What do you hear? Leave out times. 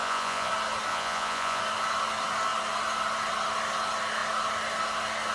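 Steady blowing noise from a small appliance motor, with a constant low hum and a faint whine.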